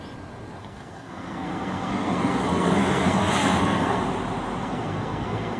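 Noise of a passing vehicle that swells over a couple of seconds and then eases off, over a faint steady low hum.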